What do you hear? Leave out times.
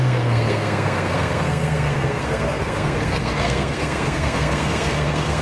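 Turbocharged diesel pulling tractor at full throttle under load during a hook.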